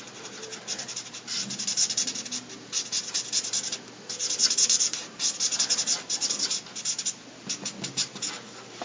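Spectrum Noir alcohol marker nib scratching back and forth on paper in quick short strokes, in several runs with brief pauses between them.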